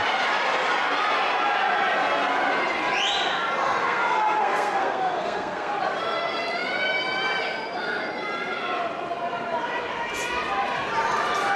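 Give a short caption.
Ringside crowd at a boxing match talking and calling out, a steady hubbub of voices in a large hall.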